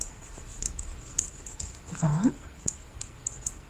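Light, scattered clicks of metal knitting-needle tips tapping against each other as stitches are purled on circular needles.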